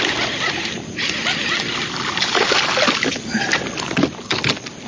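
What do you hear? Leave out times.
Water splashing and sloshing around a fishing kayak, with a run of sharp knocks and clicks.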